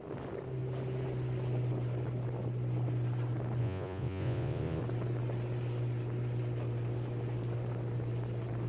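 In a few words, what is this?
boat engine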